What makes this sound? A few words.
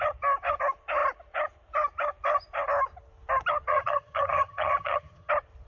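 beagle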